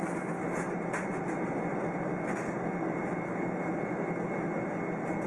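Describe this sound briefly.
Steady cabin noise of a Boeing 747-400 in flight: its jet engines and the airflow heard from inside the cabin, with a few faint high ticks.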